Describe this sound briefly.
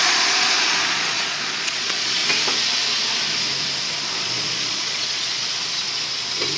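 Suzuki Samurai 4x4 crawling over trail rocks: a steady rushing noise with a few sharp knocks.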